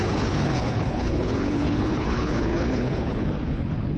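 Motocross dirt bike engine revving hard at race speed, heard close up, its pitch rising and falling with the throttle, with the other bikes in the pack running around it.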